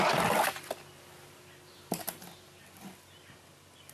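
A particleboard speaker template being flipped over and rubbed against a plastic door panel: a loud scraping rustle for the first moment, then a single light knock about two seconds in.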